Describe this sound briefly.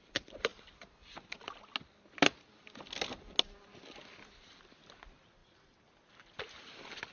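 Footsteps and a wooden walking staff knocking and clicking on rocks and dry driftwood.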